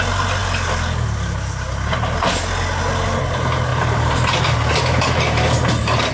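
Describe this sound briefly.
Case 580 Super K backhoe loader's diesel engine running under changing load, its note stepping up and down, with scattered sharp cracks and rattles as the front bucket pushes through brush and scrub.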